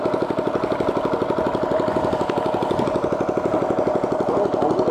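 Small engine running steadily with a rapid, even chugging and a constant hum.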